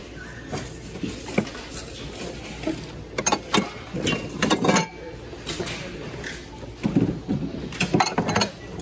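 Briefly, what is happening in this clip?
Hard items knocking and clinking as a hand rummages through a plastic tote of glassware and ceramics, in irregular clatters, with indistinct voices in the background.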